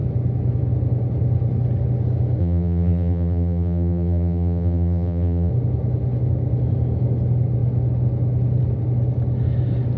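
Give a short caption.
Steady low rumble of road and engine noise heard from inside a moving road vehicle at constant speed.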